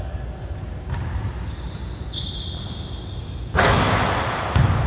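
Basketball bouncing on a hardwood gym floor, with a brief high sneaker squeak a couple of seconds in. Just under four seconds in comes a loud bang that dies away over about a second, followed by another thud near the end.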